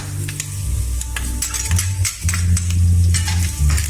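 Diced bacon and freshly added chopped garlic sizzling in olive oil in a frying pan, with many sharp crackles of spitting fat as it is stirred with a spatula. A low steady hum runs underneath.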